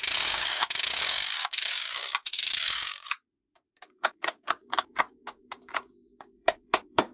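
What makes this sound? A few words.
magnetic balls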